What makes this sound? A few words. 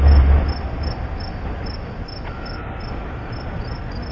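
insect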